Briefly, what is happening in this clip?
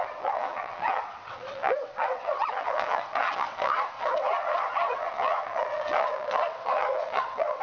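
Many dogs barking and yipping at once in a kennel, a dense overlapping chorus.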